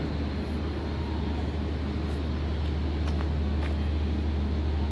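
Steady low rumble of city traffic, with a few faint clicks on top.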